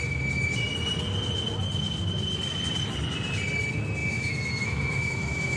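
V8 Hotstox stock-car engines running at low speed, a steady pulsing rumble as the cars roll round slowly under caution. Over it sit thin, high whistling tones that hold for a second or two and then step to another pitch.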